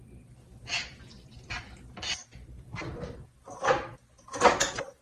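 Spoon scraping and clinking against a stainless steel pan as tamale masa is stirred, in about six short strokes spaced under a second apart.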